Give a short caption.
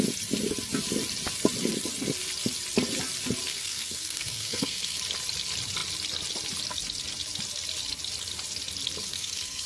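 Sliced onions, potatoes and green chillies frying in hot mustard oil in an aluminium pot.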